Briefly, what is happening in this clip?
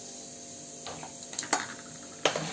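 Cumin seeds crackling in hot oil in a kadhai: about a dozen scattered sharp pops.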